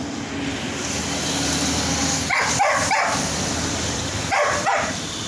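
Dog barking five times, three quick barks and then two more, over the hum of a vehicle passing on the road.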